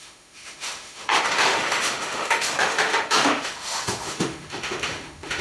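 Power cord being pulled out of a canister vacuum cleaner's retractable cord reel, the cord and plug scraping and rattling across a concrete floor. It starts about a second in and goes on in uneven pulls.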